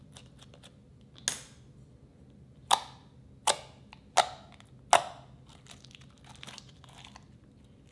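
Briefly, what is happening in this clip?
White slime being stirred and folded with a silicone spatula in a glass bowl: soft sticky crackles and clicks.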